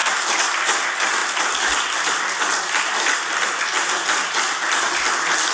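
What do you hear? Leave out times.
Long, steady applause from the members of a legislative chamber at the close of a maiden speech.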